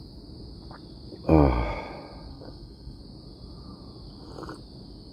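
Crickets chirring in a steady, high-pitched chorus. About one and a half seconds in, a man makes a brief, falling vocal sound, like a sigh.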